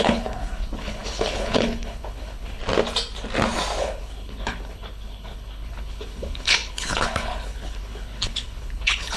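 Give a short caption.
Close-up eating sounds of spicy instant noodles: chewing, with irregular short clicks and scrapes of forks on plates.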